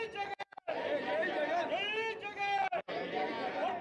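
Several people talking loudly over one another.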